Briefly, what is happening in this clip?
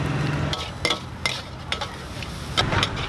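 Food sizzling in a hot wok while a metal spatula stirs it, with sharp clinks of the spatula against the pan, typical of street-stall stir-frying of rice or noodles.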